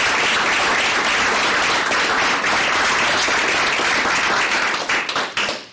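Small audience applauding, dense and steady, then dying away near the end.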